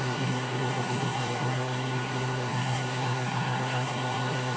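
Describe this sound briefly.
Bench grinder motor running steadily with a low hum.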